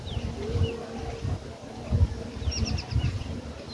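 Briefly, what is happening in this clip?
Birds calling: a dove's low, drawn-out coo with short, high, falling chirps from small birds over it, all under a low, uneven rumble on the microphone.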